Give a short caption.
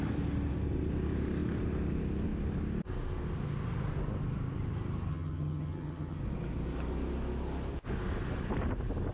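Wind buffeting the microphone over a small motorcycle's engine running while riding along a road.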